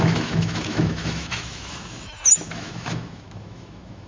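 A damp tissue is rubbed back and forth over a laser printer's transfer belt, making a rubbing swish with a few high squeaks in the middle. It stops about three seconds in.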